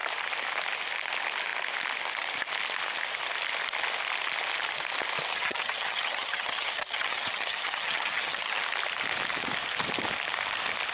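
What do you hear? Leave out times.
Steady, even hiss of water: rain falling and shallow muddy flash-flood runoff rushing over the ground, with scattered sharp drip ticks throughout.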